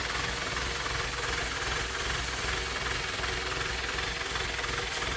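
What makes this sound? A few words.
truck engine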